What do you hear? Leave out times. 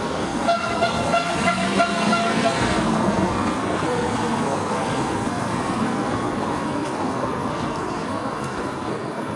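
A horn sounding.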